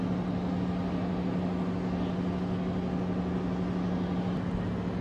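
Steady low hum of a large ship's engines and machinery: one deep held tone with fainter tones above it, under an even rushing noise.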